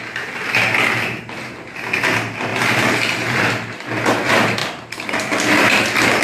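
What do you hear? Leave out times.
Plastic toy building blocks clattering and tumbling out of a clear plastic zip bag as it is tipped out, with the bag crinkling. It is a continuous run of clicks and rustling.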